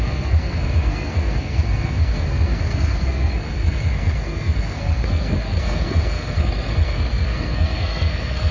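Tugboat's diesel engine running with a steady low rumble, with a thin high whine growing stronger near the end.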